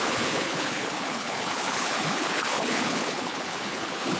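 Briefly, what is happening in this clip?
Small sea waves washing and splashing over shoreline rocks, a steady rushing hiss, with wind buffeting the microphone now and then.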